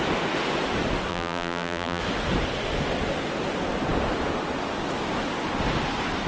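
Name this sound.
ocean waves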